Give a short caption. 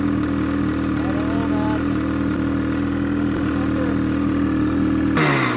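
Snowmobile engine running at a steady note.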